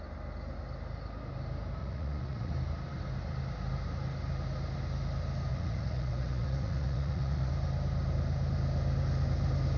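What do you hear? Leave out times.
CSX freight train led by GE diesel locomotives approaching and coming alongside, the engines' low drone growing steadily louder.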